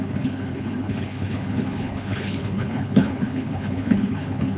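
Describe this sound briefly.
Cardboard shipping box being handled and opened.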